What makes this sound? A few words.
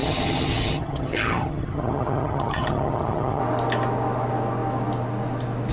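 hum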